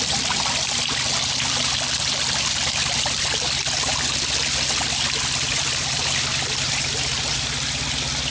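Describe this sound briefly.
Water from a garden water feature pouring and trickling steadily, with a low steady hum underneath.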